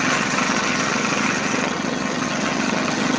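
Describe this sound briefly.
Small engine of a ride-on miniature locomotive running steadily as it pulls along the track, an even low drone with no change in speed.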